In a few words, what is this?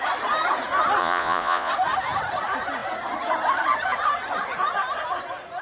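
laughter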